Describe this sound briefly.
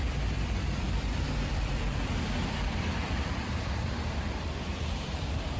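Steady hiss of heavy rain on a wet city street, with tyres swishing on the wet road.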